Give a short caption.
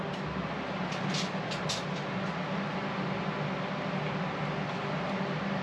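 Electric fan running with a steady whir and low hum in a small enclosed space.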